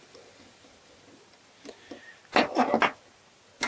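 Small metal parts and a screwdriver handled on a steel workbench and GU lock case: a quick cluster of sharp clicks and knocks about two and a half seconds in, then one more click near the end.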